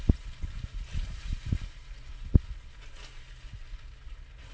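A silicone spatula stirring thick sweet-and-sour chilli-tomato sauce in a frying pan, with a steady faint sizzle. Soft low plops and thuds come from the sauce and the spatula against the pan, the loudest about two and a half seconds in.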